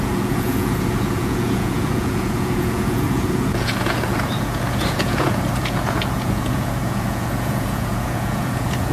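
Steady low mechanical hum, with a higher tone in it that drops out about three and a half seconds in. Faint short scratches and clicks come between about three and a half and six seconds in.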